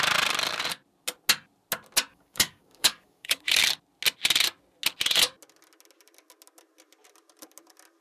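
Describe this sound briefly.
Small magnetic balls clicking as they snap together one by one while a hand builds a flat panel of them.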